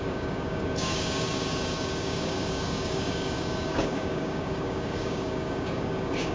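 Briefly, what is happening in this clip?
Interior ride noise of a 2002 Blue Bird CS 40-ft transit bus: a steady rumble from its Cummins ISC six-cylinder diesel and drivetrain, with a steady whine over it, heard inside the passenger cabin.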